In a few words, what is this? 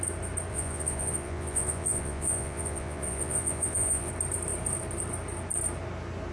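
cat toy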